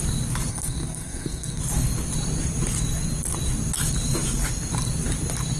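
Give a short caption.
Close-miked eating: crunching bites of crisp papad and chewing.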